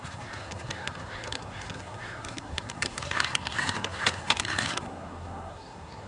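A folded sheet of lined notebook paper being unfolded by hand, crackling and crinkling, loudest about three to five seconds in. A bird calls several times in quick succession early on.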